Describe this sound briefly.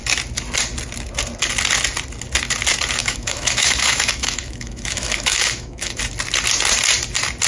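Plastic 3x3 speed cube being turned fast in a timed solve.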